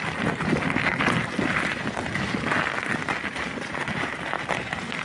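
Loaded touring bicycle's tyres crunching and rattling over loose gravel and stones, a dense continuous crackle that cuts off just before the end.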